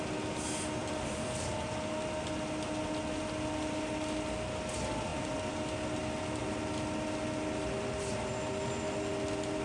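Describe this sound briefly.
Concrete mixer truck with its drum turning: a steady mechanical whine and hum.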